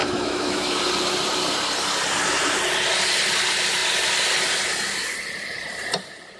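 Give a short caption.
The 3.4-litre 3400 V6 engine of a 2003 Oldsmobile Silhouette idling with a steady hum.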